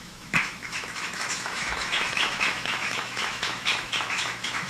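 Audience applauding, beginning about half a second in.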